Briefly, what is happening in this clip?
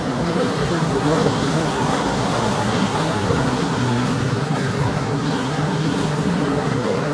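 A pack of dirt-track race cars running at racing speed on a clay oval, several engines sounding at once with their pitch wavering up and down as the cars go through the turns and past the fence.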